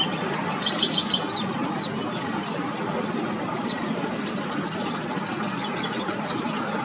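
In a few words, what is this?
songbird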